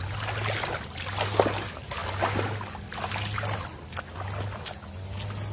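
People wading through shallow, muddy paddy water, their feet sloshing and splashing in a steady walking rhythm.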